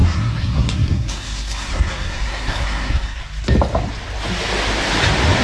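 Heavy stones knocking as they are carried and set down on a shingle beach, with footsteps crunching on the pebbles. A few sharp knocks, the loudest about three and a half seconds in, over a steady wash of surf.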